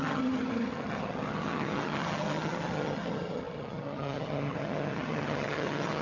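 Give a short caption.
Supercar engine passing at speed.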